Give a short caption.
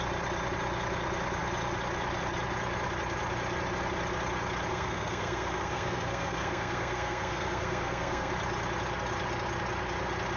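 Semi truck's Detroit Diesel 12.7-litre engine running steadily at an even pitch.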